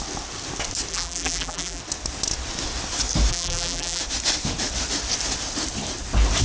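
Straw bedding rustling and crackling with scattered light clicks and soft thuds as a ewe in labour shifts about, with a louder brushing rustle near the end.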